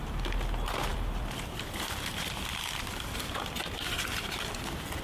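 A sharp knock about a second in, then a run of crinkling and clicking from a paper bag wrapped around a bottle being handled.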